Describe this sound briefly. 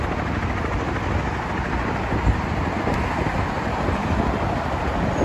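Steady traffic noise from cars on a multi-lane road below, with wind on the microphone.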